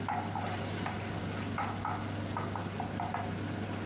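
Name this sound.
frying pan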